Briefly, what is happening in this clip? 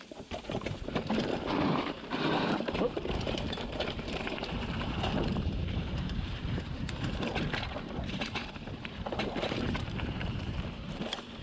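Mountain bike rolling down a dirt forest singletrack: tyres on the loose dirt and the bike rattling over bumps, with frequent sharp clicks and knocks over a steady low rumble.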